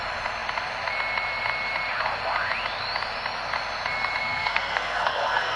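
Unidentified signal received by a Uniden Bearcat 3500XLT handheld scanner around 65.57 MHz, heard through its speaker over steady static hiss. The pattern repeats about every three seconds: a steady high beep about a second long, then a tone sweeping upward in pitch.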